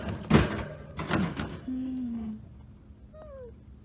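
Irregular rustling, clicking and rattling around a wire rabbit cage in the first second and a half, then a brief low hum and, near the end, a short faint falling squeak.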